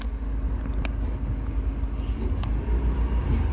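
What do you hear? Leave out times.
Car on the move, heard from inside the cabin: a steady low engine and road rumble, with a few sharp clicks scattered through it.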